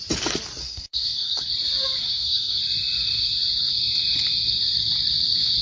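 Rubber boots crunching through dry leaf litter for about a second, then a steady high-pitched insect drone.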